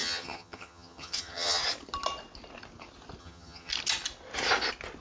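Close-miked eating sounds: chewing and wet mouth noises, with a few light clicks of chopsticks against the plate.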